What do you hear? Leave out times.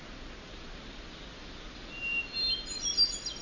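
Wild birds singing in a field recording.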